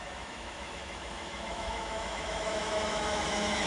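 London Northwestern Railway Class 350 electric multiple unit approaching at speed, growing steadily louder as wheel-on-rail rumble and hiss build. A whine of several steady tones joins in about halfway.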